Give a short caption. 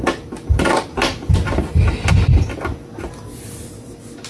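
Paper and cardboard scraps being pulled by hand out of a plastic toy garbage truck body.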